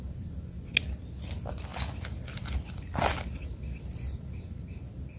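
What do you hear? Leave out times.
Soft, scattered scrapes and crunches of a small garden trowel digging and scooping potting soil into a plastic plant pot, over a low steady rumble.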